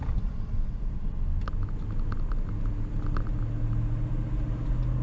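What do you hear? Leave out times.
A car driving, with steady engine and road rumble and the engine note rising and falling.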